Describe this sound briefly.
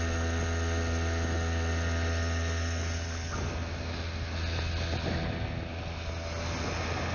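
Hangkai 6 hp two-stroke outboard motor running steadily as the boat moves, with an even droning note.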